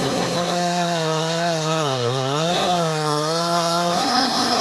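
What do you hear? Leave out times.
Two-stroke petrol chainsaw running at high revs, cutting through a thick log, its engine note dipping several times as the chain bogs down in the wood.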